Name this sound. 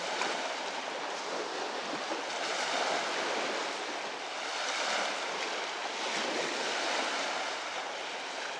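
lake waves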